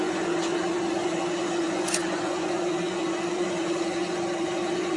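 Steady mechanical hum with a constant mid-pitched tone over a low hiss, unchanging throughout, with a faint click about two seconds in.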